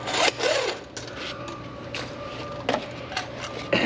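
Steel drain-snake cable rasping and scraping in irregular strokes as it is worked into a hand-sink drain line plugged with grease, over a steady low hum.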